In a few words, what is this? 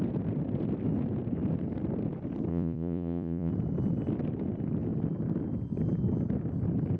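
wind noise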